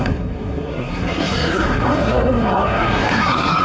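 Young players' voices shouting and calling during football play, over a steady low rumble.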